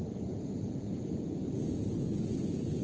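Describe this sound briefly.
Storm surf: a continuous rushing noise of heavy waves breaking.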